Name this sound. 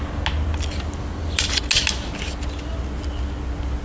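air rifle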